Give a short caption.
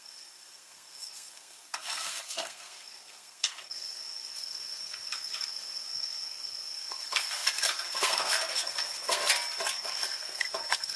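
A whole piranha being prepared by hand in a stainless steel tray.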